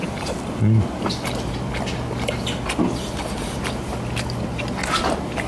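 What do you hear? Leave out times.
A man chewing and eating with metal chopsticks, with small clicks of the chopsticks against a plate and scattered soft mouth sounds.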